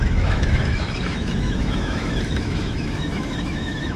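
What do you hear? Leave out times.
A spinning fishing reel being cranked steadily as line is wound in against a heavy snag, under a steady low rumble.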